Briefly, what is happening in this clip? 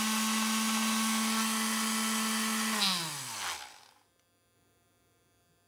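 A small electric blade coffee grinder's motor runs.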